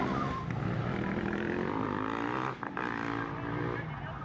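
Supermoto motorcycle engine running and revving, its pitch rising and falling, with a brief dip just before the three-second mark.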